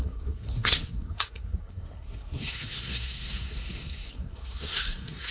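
Steel BBs rattling and pouring in their container as they are shaken out for loading, with two sharp clicks about a second in.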